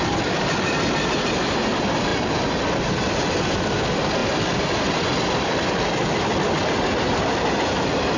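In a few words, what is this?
freight train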